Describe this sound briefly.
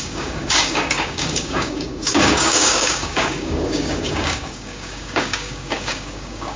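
Scattered clicks and knocks of kitchen utensils and small containers being handled on a countertop.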